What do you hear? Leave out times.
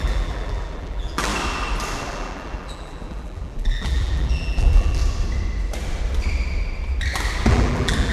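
Badminton court sounds: sports shoes squeaking on the court floor in many short high-pitched chirps, with sharp clicks of rackets striking shuttlecocks and a low rumble underneath.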